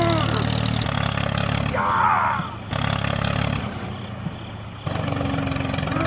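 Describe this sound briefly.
Tractor engine running steadily.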